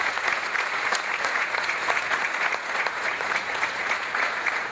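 Large audience applauding: many hands clapping at once in a dense, steady patter.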